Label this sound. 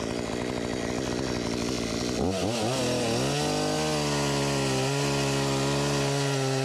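chainsaw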